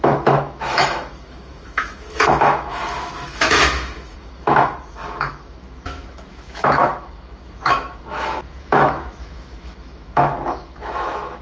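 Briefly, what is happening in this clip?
Kitchenware clattering and knocking as it is put away into kitchen cabinets.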